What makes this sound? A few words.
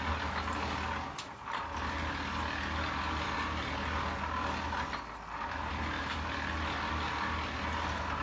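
machine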